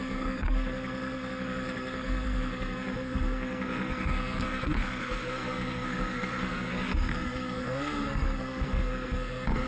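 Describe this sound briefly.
Snowmobile engine running at steady high revs.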